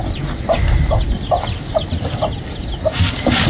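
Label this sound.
chicken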